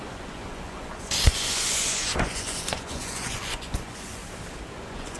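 Pages of a paperback book being leafed through: a paper rustle of about a second, starting about one and a half seconds in and opening with a sharp click, then a few light paper ticks.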